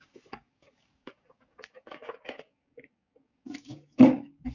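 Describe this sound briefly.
Tap water running into a stainless steel kitchen sink while cut cucumber pieces are rinsed in a plastic colander, with scattered knocks and rattles of the colander and vegetables.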